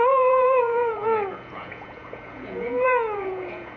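A baby's wordless vocal calls: a long wavering note, then a second shorter one about three seconds in that rises and then falls.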